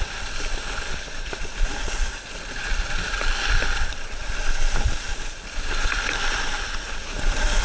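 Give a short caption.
Skis scraping and hissing over packed snow during a downhill run, with wind buffeting the microphone as a steady low rumble.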